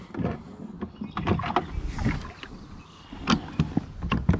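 Irregular knocks, clicks and scrapes of gear being handled in a kayak.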